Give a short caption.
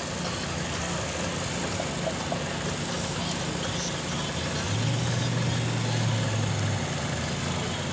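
A steady low engine hum.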